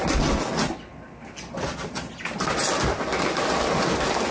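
Crumpled packing paper rustling and crinkling as it is handled and pulled out of a cardboard shipping box, with a brief quieter pause a little over half a second in.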